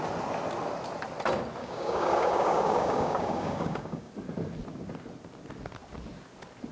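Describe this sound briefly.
Vertically sliding lecture-hall chalkboard panels being pushed up and pulled down past each other.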